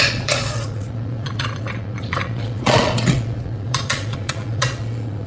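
A spoon working mashed potato into a metal ring mould on a plate: soft squishing with scattered light clicks of the spoon against the metal, and one sharper knock about two and a half seconds in, over a steady low hum.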